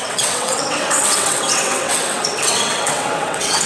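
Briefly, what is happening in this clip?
Steady babble of many voices in a large, echoing hall, with the light clicks of a table tennis ball striking bats and the table during rallies.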